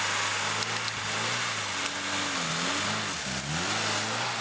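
Lada Niva's engine revving under load as the car works through deep mud. The pitch dips and climbs again about three seconds in, over a steady hiss.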